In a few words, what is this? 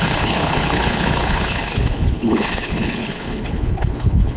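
sewing machine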